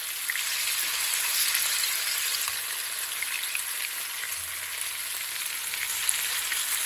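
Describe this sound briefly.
Marinated beef chunks sizzling in hot oil in a frying pan: a steady frying hiss, with a few soft knocks as more pieces go into the pan.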